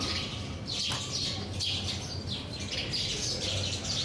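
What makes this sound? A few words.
sparrow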